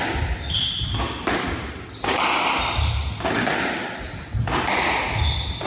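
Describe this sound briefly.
A squash rally.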